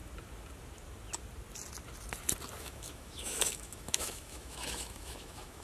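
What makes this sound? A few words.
footsteps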